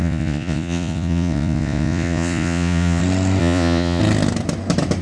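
Willys Jeep engine running loudly as the Jeep pulls away, its pitch rising about two and a half seconds in as it accelerates.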